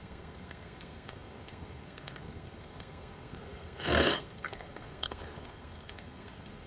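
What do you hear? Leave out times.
A budgerigar and a yellow-sided green-cheeked conure cracking and husking seed with their beaks from a person's palms: scattered small, sharp clicks, irregular and a few at a time.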